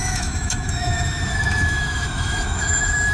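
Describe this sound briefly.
Onboard sound of a Gen2 Formula E race car.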